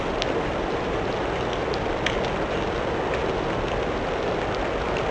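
Steady rain falling, with a few sharper drips standing out. It begins to fade away near the end.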